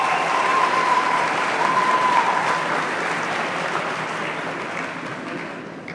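Audience applauding, loud and steady, with a long high held cheer above the clapping in the first half; the applause dies away over the last second or two.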